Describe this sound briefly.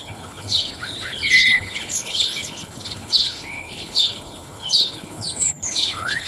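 Garden songbirds calling off-camera.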